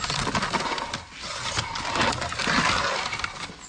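Wooden cable drum turning on its stand as 6mm five-core steel-wire-armoured cable is paid out and pulled along paving slabs: a rattling scrape with many small knocks, dipping briefly about a second in and again near the end.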